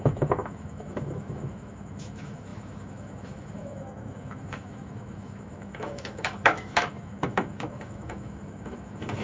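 A hand handling a CRT television, touching the glass screen and then the plastic cabinet top: scattered sharp clicks, a cluster of louder clicks a few seconds later, and a brief rubbing swish near the end. A steady thin high tone runs underneath.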